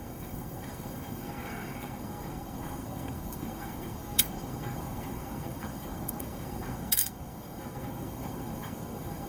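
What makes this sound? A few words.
hobby tools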